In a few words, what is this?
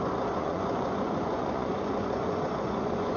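engine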